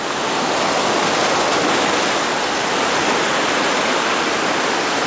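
Ocean surf washing in a steady rush, fading in at the start and swelling slightly about one and a half seconds in.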